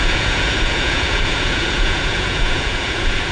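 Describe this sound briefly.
Steady wash of ocean surf and wind, an even rushing noise with no distinct events.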